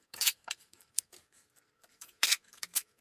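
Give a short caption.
Trowel scraping and spreading wet base-coat plaster over a ceiling patch in repeated strokes.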